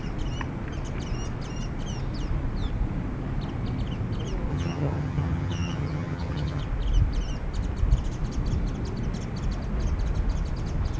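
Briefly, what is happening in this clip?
Boeing 747-400's four jet engines giving a low rumble as the airliner climbs away, slowly fading. Birds chirp with quick, high-pitched calls throughout.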